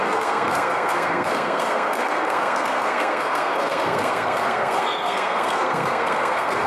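Volleyball players clapping their hands while lined up along the sideline: many sharp, irregular claps over a steady background din.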